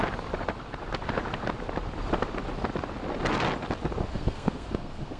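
Vehicle rolling along a gravel road: a low rumble with a dense crackle of tyres on loose gravel and wind buffeting the microphone, growing louder near the end.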